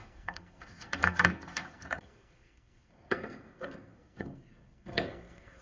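Hand handling of a CB antenna whip and its mount: rubbing and clattering about a second in, then after a short pause a few short knocks and scrapes as the antenna is set onto the mount and screwed in.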